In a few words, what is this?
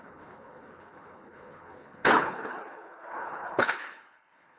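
pistol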